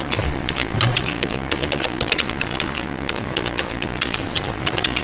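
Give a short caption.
Typing on a computer keyboard: irregular runs of quick key clicks over a steady background hiss.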